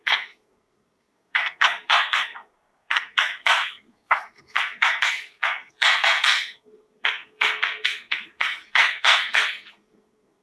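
Chalk tapping and scraping on a chalkboard as block capital letters are written: quick runs of short strokes with brief pauses between words. The strokes stop about a second before the end.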